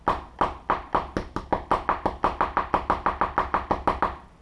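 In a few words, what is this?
tapping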